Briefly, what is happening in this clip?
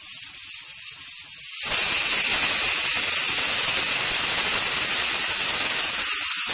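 Pressure cooker's weighted whistle valve venting steam.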